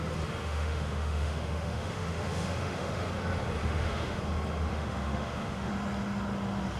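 Steady low rumble of distant motor vehicles and machinery in an urban outdoor setting, with a brief higher hum about five and a half seconds in.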